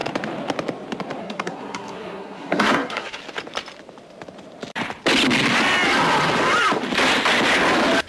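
Film-soundtrack gunfight: a series of sharp gunshots and impacts, with one louder shot about two and a half seconds in. In the last few seconds a steadier, louder din of noise takes over.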